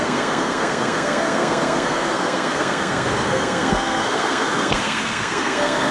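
Steady rush of small waterfalls pouring over rock into a plunge pool. A single sharp click about four and a half seconds in.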